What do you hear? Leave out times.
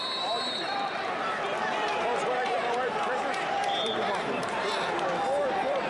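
Arena crowd chatter: many spectators' voices overlapping in a large hall, at a steady level. A few brief high-pitched tones cut through it.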